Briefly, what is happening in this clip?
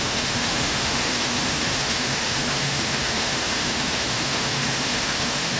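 Small waterfall falling over a sandstone ledge and splashing steadily onto the rock below, a dense, even hiss of water.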